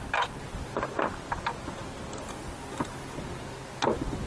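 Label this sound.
ratchet wrench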